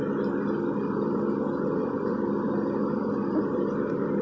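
Steady motor drone with a low hum, swelling a little at the start and then holding even.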